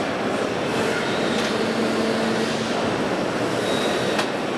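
Hydraulic plastic injection moulding machine with a variable-displacement pump running, a steady pump hum holding for about two seconds as the mould cycles open, over a constant din of machinery; a sharp click near the end.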